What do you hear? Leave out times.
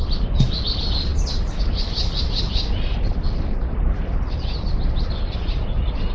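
Small birds chirping and twittering over and over in woodland, over a steady low rumble.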